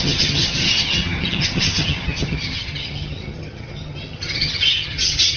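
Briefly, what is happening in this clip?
A mixed flock of small cage birds, finches and budgerigars, calling in quick, high chirps.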